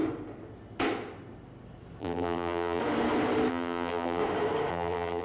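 Two sharp knocks as the jar of a small electric blender is seated on its base, then the blender motor runs steadily for about three seconds, blending rose petals with glycerin and rose water, and stops near the end.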